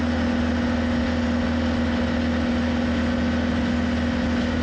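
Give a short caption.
TimberKing 2520 band sawmill running steadily under load as its band blade cuts through a log, with sawdust spraying.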